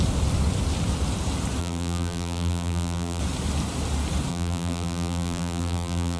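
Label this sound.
rain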